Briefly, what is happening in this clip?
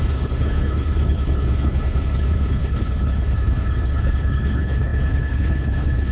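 Helicopter cabin noise in level flight: a loud, steady low drone from the rotor and engine, with several thin, steady high whining tones from the turbine held over it.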